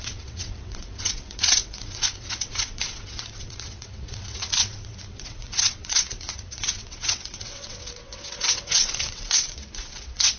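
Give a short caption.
Plastic 3x3 Rubik's cube being turned by hand: a quick, irregular run of clicks and clacks as its layers are twisted.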